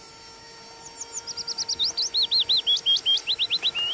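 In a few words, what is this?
bird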